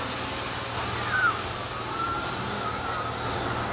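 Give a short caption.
Spinning kiddie airplane ride running: a steady hiss of air over a low machine hum.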